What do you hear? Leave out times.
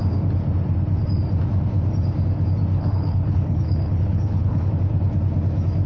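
Bus engine running steadily: an even, low drone that grows a little louder over the stretch, with faint high chirps recurring throughout.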